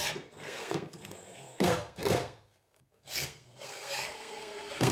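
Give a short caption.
Makita 18-volt cordless impact driver driving drywall screws into the studs in several short runs.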